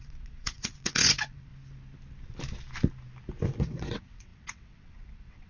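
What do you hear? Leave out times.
Sellotape being pulled off its roll in short ripping bursts, and a clear plastic pocket crinkling as it is handled and taped shut.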